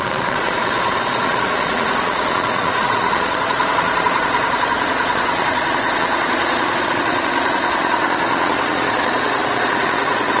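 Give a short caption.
1957 Mack H-63 cab-over semi tractor's diesel engine running as the truck drives slowly around.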